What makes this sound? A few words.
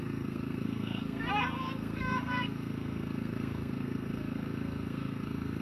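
shouting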